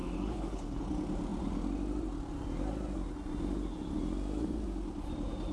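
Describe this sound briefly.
Motorcycle engine running steadily while riding.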